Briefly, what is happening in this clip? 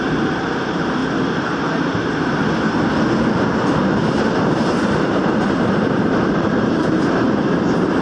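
Daegu Metro Line 2 subway train running at speed through a tunnel.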